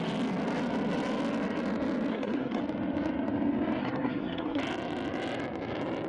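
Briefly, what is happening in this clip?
Pratt & Whitney F135 jet engine of an F-35B Lightning II, loud and continuous as the jet passes.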